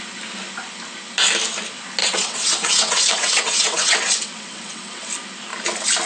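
Metal spoon stirring thick dhokla batter in a stainless steel bowl, with irregular scraping and clinking against the bowl's sides and a sharper knock about a second in.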